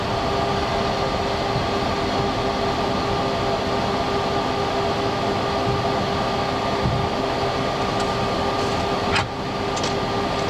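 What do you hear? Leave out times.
Steady cockpit hum of a Cessna Citation Latitude taxiing on its idling Pratt & Whitney PW306D turbofans, with a couple of held tones in the drone.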